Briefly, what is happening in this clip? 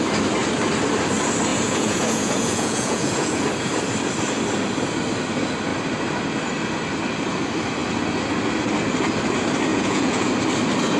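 Double-stack container freight train rolling past.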